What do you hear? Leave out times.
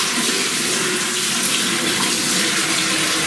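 Liquid poured from a large stainless steel pot into a stainless steel pot in a steel sink: a couple of short splashes.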